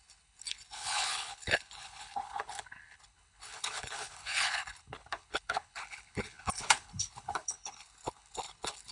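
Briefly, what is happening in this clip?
Thin wood-grain panels of a flat-pack desk organizer being handled and slotted together.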